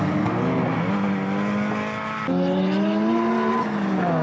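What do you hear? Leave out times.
Two drift cars sliding in tandem, their engines revving up and down again and again as the drivers work the throttle, with tyres squealing and skidding under them.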